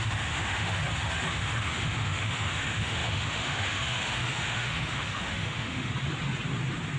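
Steady rushing hiss over a low rumble, the running noise of aquarium pumps and circulating water, easing slightly near the end.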